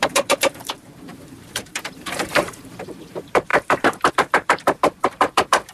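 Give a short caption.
Wooden roof battens being knocked and pried loose from the rafters of an old shed with a hammer and pry bar.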